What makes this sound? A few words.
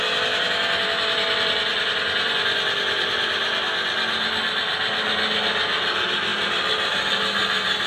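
sawmill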